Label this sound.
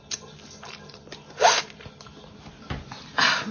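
toothbrush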